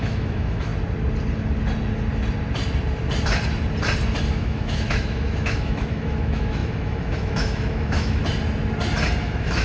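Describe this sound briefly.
Train rolling past on the tracks: a steady rumble of wheels on rails with a run of sharp clicks over rail joints and points, over a steady low hum.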